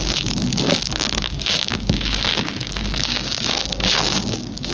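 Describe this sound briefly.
A small brush working foam over the silicone ear of a 3Dio binaural microphone, heard up close: a dense, irregular crackle of popping foam and scratching bristles.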